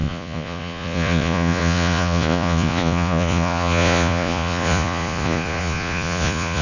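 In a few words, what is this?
tractor engine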